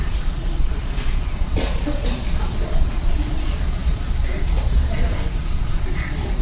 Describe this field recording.
ANCORA, cultural space and gathering point for the Tsonami festival, people preparing food, ambience, (Son PCM D50, DPA4060)